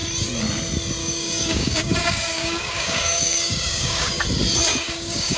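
A 550-size electric RC helicopter flying overhead: the steady pitched whine of its motor and spinning rotor blades, its tone sweeping as it moves about the sky.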